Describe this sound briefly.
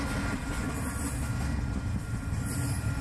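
Double-stack container well cars of a freight train rolling past close by: a continuous heavy rumble of steel wheels on the rails, with a faint steady high-pitched squeal from the wheels running through it.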